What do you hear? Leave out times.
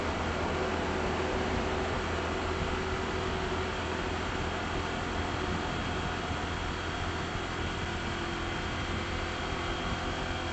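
Honda ADV160 scooter's single-cylinder engine running at a steady pitch while riding, over road and wind noise.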